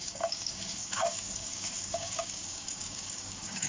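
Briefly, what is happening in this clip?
Sliced onions and garlic sautéing in hot oil in a stainless pan: a steady sizzle with the spatula scraping and clicking against the pan as it stirs, a few sharper scrapes along the way.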